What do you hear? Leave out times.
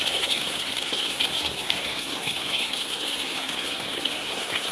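Flour-battered chicken pieces deep-frying in a wok of hot oil.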